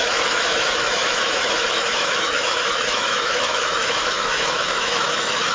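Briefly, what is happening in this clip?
Hand-crank ice auger drilling through lake ice: a steady grinding scrape of the blades cutting into the ice.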